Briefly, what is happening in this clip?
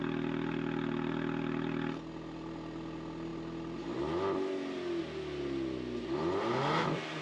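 2019 Ford Mustang EcoBoost's 2.3-litre turbocharged four-cylinder heard at its active-valve quad exhaust in normal mode.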